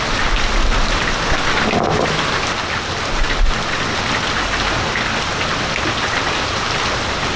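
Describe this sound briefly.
Roasted mustard, fenugreek and cumin seeds crushed under the base of a clay pot on a flat grinding stone.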